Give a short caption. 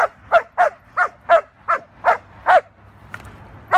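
A young German Shepherd barking hard at a decoy in protection training.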